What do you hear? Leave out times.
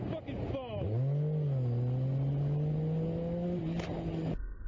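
Motorcycle engines accelerating through the gears, the pitch climbing in each gear and dropping at each shift, over several short cuts. One stretch sounds dull and muffled.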